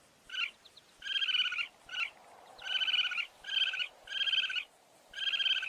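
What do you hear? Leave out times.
Animal calls.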